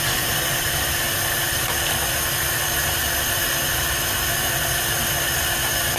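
Steady hiss with a low rumble under it, broken by a few faint taps of a spatula against an enamelled pot as spice paste is added to warming coconut milk.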